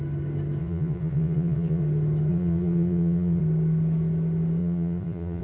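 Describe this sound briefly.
Boeing 737-800's CFM56 turbofan engines running at taxi power, heard from inside the cabin as a steady low hum.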